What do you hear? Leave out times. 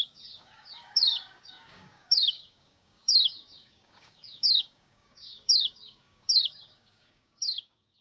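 Kecial white-eye calling over and over.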